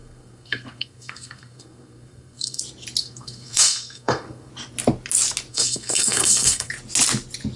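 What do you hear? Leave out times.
Clear plastic shrink-wrap being torn off a cardboard product box and crumpled. Scattered crackles and taps come first.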